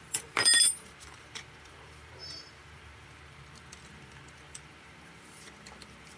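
A hammer striking a scrap-iron rod being bent around a ring: a few light taps, then one loud ringing metal strike about half a second in. After that only a few faint clinks as the rod is handled.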